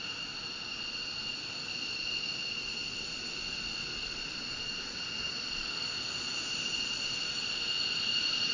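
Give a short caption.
McDonnell Douglas F-15 Eagle's twin jet engines whining at low, steady power as the fighter taxis toward the microphone. The high whine grows steadily louder throughout.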